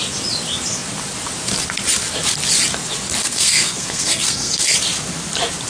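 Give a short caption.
Toy poodle pouncing and nosing at an insect on a lawn.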